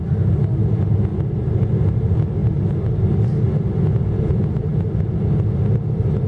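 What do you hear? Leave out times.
Cabin noise inside a Boeing 777-300ER on approach to land: a steady, low drone of its GE90-115B engines and the rushing air, heard from a window seat beside the engine.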